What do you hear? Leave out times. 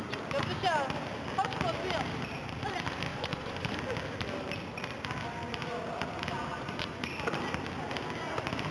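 Sports hall din of many children's voices chattering and calling, mixed with volleyballs repeatedly bouncing on the floor and being struck.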